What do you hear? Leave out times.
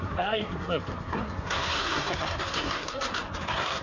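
Polaris UTV engine running as the vehicle is driven onto an aluminium trailer.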